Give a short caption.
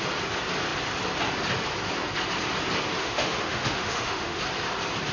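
Steady hiss of loud rain, with a few faint ticks and knocks.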